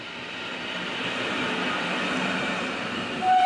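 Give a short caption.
Indian Railways WAP4 electric locomotive hauling a dead WAG9 runs light past.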